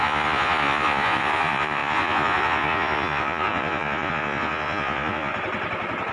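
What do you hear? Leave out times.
SIFANG 20-horsepower power tiller's single-cylinder diesel engine running steadily under load, its wheels and plough churning mud in a flooded paddy field.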